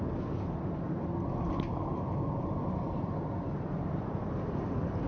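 Steady road and engine noise of a van driving along, heard from inside the cabin.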